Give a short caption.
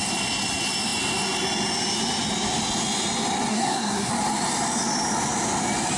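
Cessna Citation Sovereign's twin Pratt & Whitney PW306C turbofans running at taxi power: a steady jet rush with a high whine.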